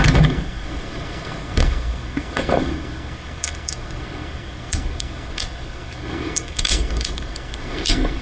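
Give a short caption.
Small metal clicks and taps from handling a Vachette VIP lock and lockpicking tools.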